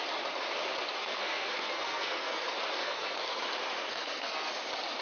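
Freight wagons rolling past on steel rails: a steady rumble and hiss of the wheels, with a regular clickety-clack of wheels over the rail joints a little more than once a second.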